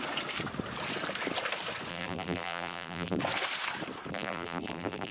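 Wind buffeting the microphone and water noise around a boat at sea, with scattered sharp knocks and clatter, most of them in the last couple of seconds.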